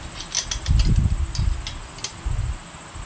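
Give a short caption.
A wrench working a starter mounting bolt on a small Briggs & Stratton engine: a few short metallic clicks and dull low knocks of tool handling. A faint steady high-pitched tone runs underneath.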